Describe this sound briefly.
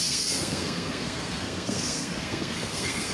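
BNSF double-stack intermodal train rolling past close by.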